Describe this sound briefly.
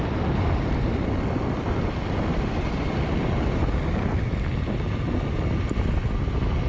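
MetroboardX electric skateboard rolling over a gravel trail on its large rubber tyres: a steady loud rumble and hiss of tyres on loose stones, with wind on the microphone. A faint steady whine runs under it.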